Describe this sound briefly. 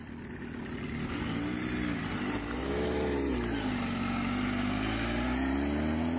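Kawasaki KZ1000's air-cooled inline-four, through a custom one-off exhaust, pulling away from rest. The engine note climbs in pitch and drops back several times as the bike accelerates, getting louder as it goes.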